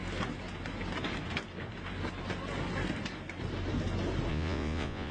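A fishing boat's engine runs steadily under a rush of water spray, with frequent sharp knocks and slaps on deck as crew jerk tuna aboard on poles.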